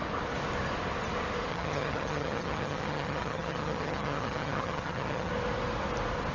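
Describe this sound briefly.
Steady outdoor rumble of a distant electric locomotive moving away along the line, mixed with road traffic.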